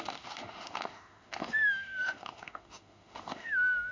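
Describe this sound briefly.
A plastic bag crinkling and rustling in bursts as it is handled over a cat.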